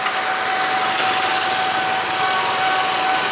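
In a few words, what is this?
train horn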